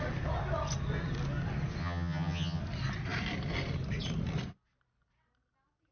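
Outdoor background noise with faint voices and a few sharp clicks, cutting off abruptly to near silence about five seconds in.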